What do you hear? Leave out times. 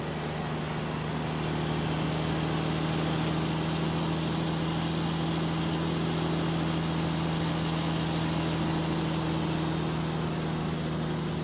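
A steady, machine-like hum over a broad hiss.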